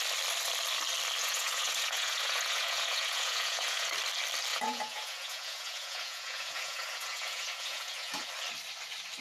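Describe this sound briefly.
Chicken pieces sizzling as they fry in oil in a nonstick pan, with faint clicks of a metal spoon and spatula turning them.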